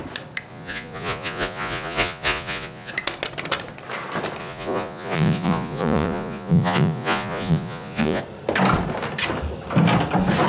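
Hurried handling noises: paper and photo prints rustling with many small clicks, then a heavy thunk about five and a half seconds in as a case lid is shut, followed by scattered knocks and a door near the end.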